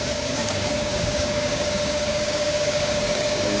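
Steady hiss with a single steady mid-pitched tone running through it, even throughout.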